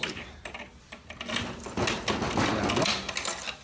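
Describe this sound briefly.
Green louvered shutters being handled and pushed aside, giving a rattling clatter of knocks and clicks.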